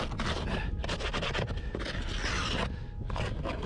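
Hand scraper scraping caked slush and ice off the bottom of a plastic toboggan in quick repeated strokes. The build-up comes from lake slush and makes the toboggan drag, so it has to be cleaned off every few steps.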